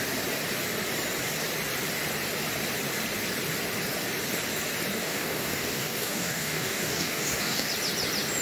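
Steady rushing of a stream running beside the trail: an even hiss from low to high. A few faint high ticks come near the end, then it cuts off abruptly.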